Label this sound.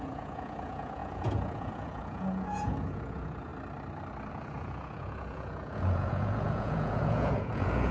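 diesel pickup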